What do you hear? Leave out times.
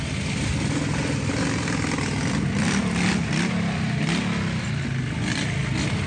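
A string of heavy cruiser motorcycles riding slowly past one after another. The engines rumble steadily.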